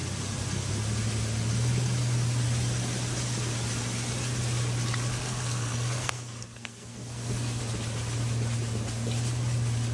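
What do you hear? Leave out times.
A 4x4 SUV's engine droning steadily, heard from inside the cabin as it crawls through a shallow rocky creek, with water and tyre noise underneath.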